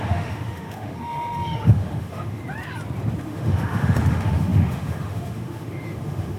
This is the sound of the shetland sheep at the Voe Show in Shetland. Like most of Shetland, this is a treeless region, so there is a lot of wind. Although this makes for a blowy recording, it also means that you can hear rosette ribbons won by different sheep fluttering in the breeze! The sheep are all in pens, and are grouped together as rams, ewes, and lambs. There are three main prizes in each category. Shetland sheep are the backbone of the Shetland wool industry, and - judging by the beautifully stacked and very desirable fleeces just a small distance away in the wool tent - most of the animals in this recording will have their fleeces counted amongst the Shetland wool clip.
Shetland Islands, UK